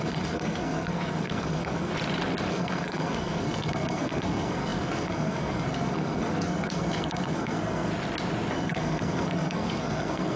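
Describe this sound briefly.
HO scale model train rolling slowly past: small irregular clicks from the locomotive and covered hopper cars' wheels running over rail joints and turnouts, over a steady low hum.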